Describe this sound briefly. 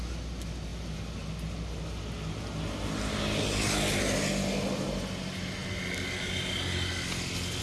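Motor vehicle engines running as a steady low hum.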